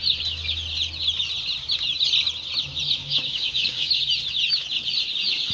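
A flock of 12-day-old Joper chicks (Javanese super native chickens) peeping continuously, many short falling chirps overlapping.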